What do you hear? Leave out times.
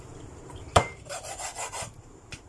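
A meat cleaver cutting raw chicken on a wooden chopping board: rasping, scraping strokes of the blade through skin and flesh.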